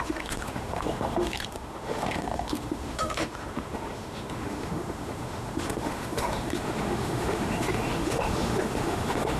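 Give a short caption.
Eating sounds: people chewing rice cakes.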